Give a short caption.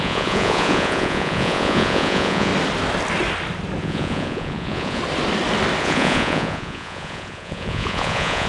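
Small lake waves washing onto a pebble beach, surging and drawing back in a slow rhythm.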